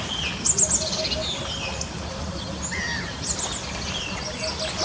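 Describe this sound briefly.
Birds chirping and calling over a steady low background rumble.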